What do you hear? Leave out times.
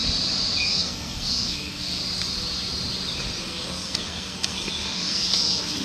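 Outdoor ambience: wind rumbling on the microphone under high buzzing calls, likely insects, that come and go in short bursts.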